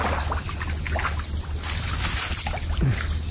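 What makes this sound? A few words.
water splashing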